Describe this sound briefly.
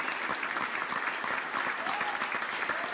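Large audience applauding steadily, a dense crackle of many hands clapping, with a few voices calling out over it.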